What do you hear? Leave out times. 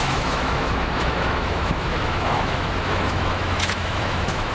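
A queue of cars idling and creeping along inside a concrete parking garage: a steady low engine hum with road noise, and a few light clicks.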